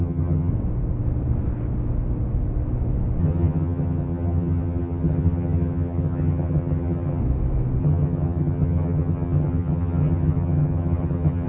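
Motorcycle running steadily at cruising speed on the open road, a constant engine drone under a rush of wind and road noise.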